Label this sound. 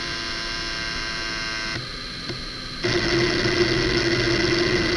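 hard drive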